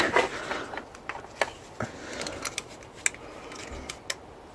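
Hand tools on the rocker arms of a Ford 1.3 Endura OHV engine while the valve clearances are checked: a feeler gauge scraping between rocker and valve stem, and a ratchet and socket clinking, giving irregular light metallic clicks and scrapes.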